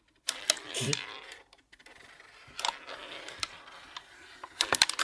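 Klask game in play: the strikers hitting the small ball and the ball bouncing off the board's wooden rim, making sharp clicks and knocks at irregular intervals, with a quick flurry of them near the end.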